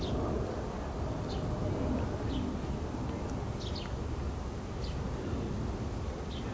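Small birds chirping, short high chirps that sweep downward about once a second, over a steady low rumble of outdoor background noise.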